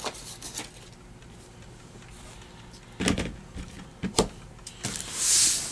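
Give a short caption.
Handling noise as a sealed case of card boxes is opened: scattered knocks and clicks.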